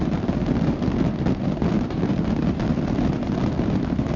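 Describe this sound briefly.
Massed pyrotechnic rockets (voladores) exploding in a dense, unbroken barrage, the bangs running together into one continuous crackling rumble.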